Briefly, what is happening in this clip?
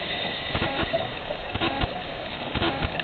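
Muffled underwater sound recorded through a camera housing: a scuba diver's regulator breathing.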